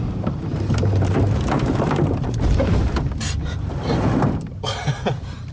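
Heavy diesel engine drone with repeated clanks, knocks and creaks, heard from inside a pickup's cab as a Cat D5 bulldozer's blade lifts and pushes the truck's back end out of the mud.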